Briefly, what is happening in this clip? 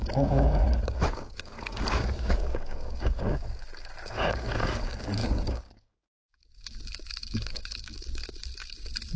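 Water gurgling and sloshing around an underwater camera during a spearfishing dive, with many scattered knocks and clicks.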